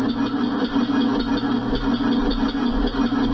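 Homemade prototype oval compressed-air engine, with a rotating centre valve, running on compressed air at about 110 psi with a fast, even mechanical beat.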